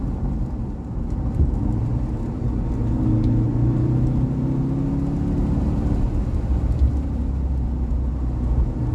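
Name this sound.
car engine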